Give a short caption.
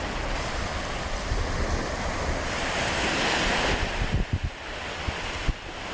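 Small Atlantic waves breaking and washing up a sandy beach, with wind buffeting the microphone.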